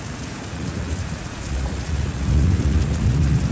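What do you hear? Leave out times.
Heavy rain pouring down steadily.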